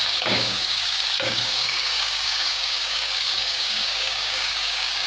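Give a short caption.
Minced meat sizzling steadily as it fries in oil in a frying pan. Now and then a wooden spatula scrapes the pan as it breaks up and stirs the meat.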